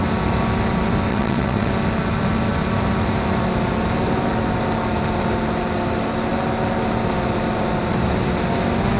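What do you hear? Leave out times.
XK Detect X380 quadcopter's brushless motors and propellers humming steadily in flight.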